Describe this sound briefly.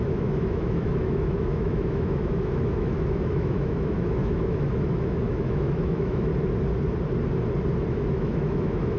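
Steady cabin noise inside an Airbus A220 in descent: the rush of air over the fuselage and the hum of its Pratt & Whitney PW1500G geared turbofan engines, deepest in the low end, with a faint steady high tone.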